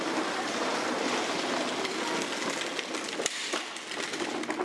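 A steady rushing noise, with a few sharp clicks from plastic poultry-crate panels being handled and snapped together.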